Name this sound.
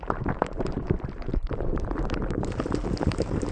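water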